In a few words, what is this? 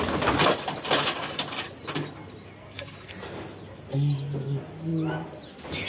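pigeon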